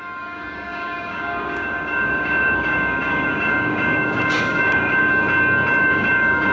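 Level-crossing warning bell ringing steadily, about two strikes a second, over the low rumble of an approaching Metrolink commuter train that grows louder, with a brief hiss about halfway.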